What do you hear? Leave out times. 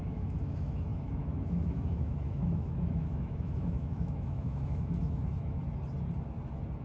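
Steady, low running noise of a Class 158 diesel multiple unit, heard from inside the carriage as the train travels.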